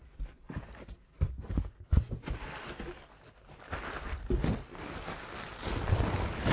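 Crumpled packing paper rustling and crinkling as it is pulled by hand out of a cardboard box, with scattered knocks of handling. The rustling gets denser and steadier partway through.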